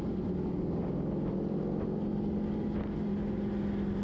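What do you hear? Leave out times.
A motor vehicle's engine running steadily.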